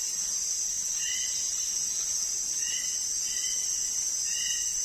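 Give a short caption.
Steady high-pitched insect chorus.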